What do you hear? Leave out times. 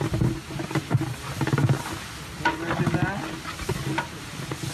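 Long-handled metal scoop stirring a huge aluminium pot of boiling palav: scraping and sloshing through the rice and liquid, with sharp clinks of the scoop against the pot several times, over an irregular low rumbling.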